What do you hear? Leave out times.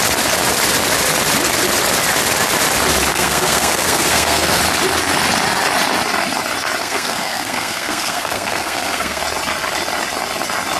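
Heavy rain falling steadily on a flooded street, mixed with muddy runoff water flowing past, heard as a continuous even hiss.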